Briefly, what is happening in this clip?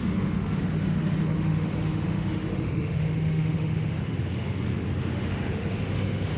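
A steady low engine drone over continuous city street noise.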